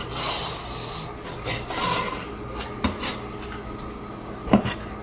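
Chef's knife sawing through a cooked steak on a bamboo cutting board: a few rasping strokes, then light clicks and one sharp knock on the board a little before four and a half seconds in.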